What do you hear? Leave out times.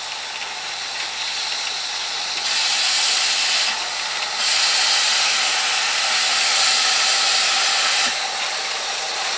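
Narrow-gauge steam tank locomotive hissing steam as it rolls slowly along. The hiss grows louder.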